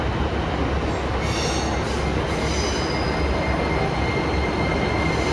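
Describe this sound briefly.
JR Kyushu electric express trains pulling into a station.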